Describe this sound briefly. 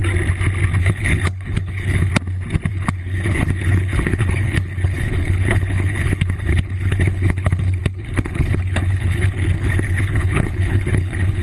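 Riding noise from a mountain bike rolling over rough grass and a dirt trail, heard on a camera carried on the bike: a steady low rumble of wind and vibration, with scattered knocks from bumps in the ground.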